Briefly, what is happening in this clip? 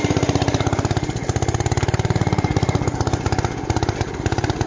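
Single-cylinder Wisconsin AKS engine of a 1949 Bolens Ridemaster running under way, unevenly, its speed rising and falling. It is not running right, which the owner puts down to a faulty carburetor.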